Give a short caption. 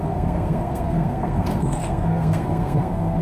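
Water pump running with a steady mechanical hum, with a few faint soft clicks of clothes being handled.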